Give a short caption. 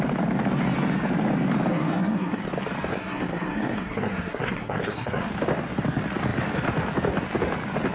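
Racehorses galloping on a dirt track: a dense, rapid drumming of many hoofbeats.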